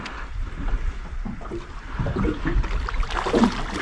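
Water lapping and splashing around a small boat, with scattered light knocks and clicks, while a hooked fish is played alongside.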